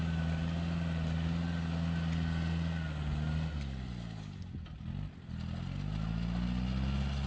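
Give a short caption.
Farm tractor's diesel engine running steadily under load as it works a flooded rice paddy.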